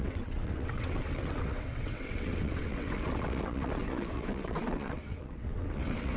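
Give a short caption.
Wind buffeting an action camera's microphone on a mountain bike descending a dirt trail at speed, mixed with the rumble of the tyres rolling over the ground. The rush is loud and steady.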